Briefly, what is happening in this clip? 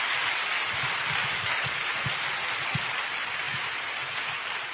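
A large audience applauding steadily.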